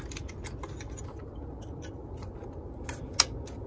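Irregular light clicks and taps of a hand tool working on parts in a car's engine bay, with one sharp click about three and a half seconds in, over a low steady background hum.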